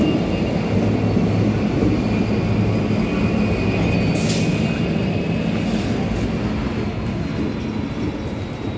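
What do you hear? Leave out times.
NSW 82 class diesel-electric locomotives running past as a light-engine consist, their engine drone building to its loudest as they pass and easing off as they move away.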